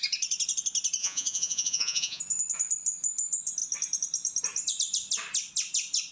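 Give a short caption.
Long-tailed shrike (cendet) singing continuously: fast runs of repeated high chirps and trills, a mimicked medley of lovebird and Eurasian tree sparrow calls.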